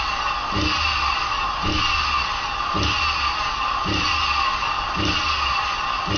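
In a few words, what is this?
electric motor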